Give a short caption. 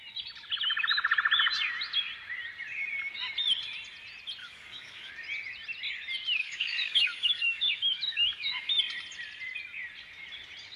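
A dense chorus of many small birds chirping and twittering without a break.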